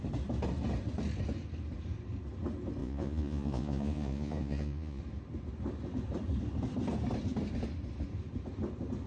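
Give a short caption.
SNCF TGV InOui high-speed trainset passing slowly alongside the platform.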